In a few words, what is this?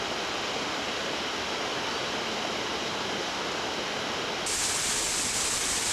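ambient noise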